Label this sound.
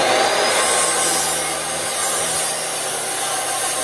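circular saw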